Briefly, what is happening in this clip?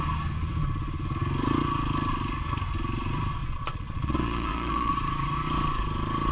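Yamaha motorcycle engine running at low speed with an uneven note, along with clattering and scraping from the bike over rough, rocky dirt.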